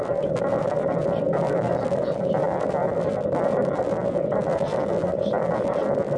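Heavily distorted, glitch-processed audio: dense noise over a steady hum-like tone, with the upper hiss shifting in steps about once a second.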